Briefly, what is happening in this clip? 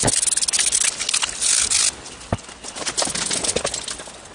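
A stiff brush scrubbing an Onan generator carburetor body, with a rough scratching sound in three long stretches and small clicks and knocks between them.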